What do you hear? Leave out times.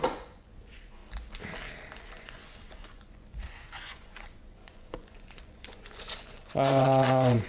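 Foil trading-card packs and a cardboard box being handled: irregular crinkling of foil wrappers, rustling and light knocks as packs are taken out and stacked.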